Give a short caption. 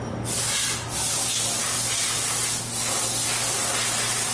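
Steady low machine hum.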